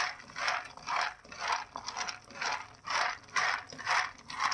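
Shelled peanuts being stirred in a frying pan with a wooden spatula, rattling and scraping across the pan in even strokes about twice a second as they roast.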